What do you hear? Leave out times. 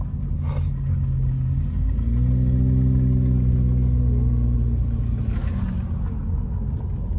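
Car engine heard from inside the cabin, pulling under load up a steep street.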